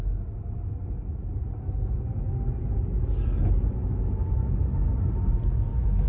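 Road and engine rumble inside a moving car's cabin, growing a little louder as the car gathers speed, with a faint whine slowly rising in pitch.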